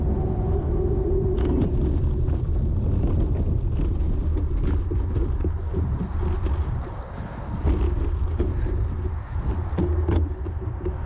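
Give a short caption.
Wind buffeting the microphone of a camera riding on a racing bicycle, a steady low rumble with frequent rattles and knocks from the bike over rough ground.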